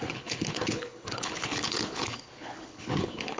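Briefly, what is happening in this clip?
A cardboard cereal box being handled.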